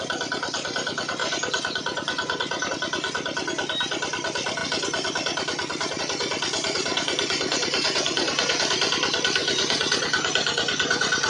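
The small motor of a miniature model water pump running steadily with a rapid, even pulsing like a small engine idling, growing slightly louder toward the end.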